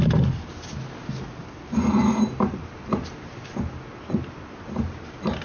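Rusty 1950s Paramo No. 5 bench vice being worked by hand: a heavy metal clunk, then a scrape with a faint ring, then a run of about six short knocks at roughly half-second spacing.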